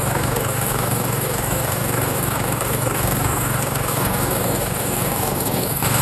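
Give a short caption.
Small petrol engine of a DIY remote-controlled lawn mower running steadily, turning the mower's alternator.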